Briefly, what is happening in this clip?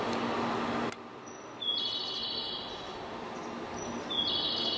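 JR West 521 series electric train moving past along a platform: wheels rolling with a steady motor hum.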